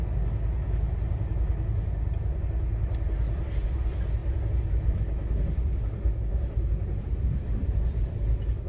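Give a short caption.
Express passenger train running along the track, heard from on board: a steady rumble of the coaches with some clickety-clack of wheels over rail joints.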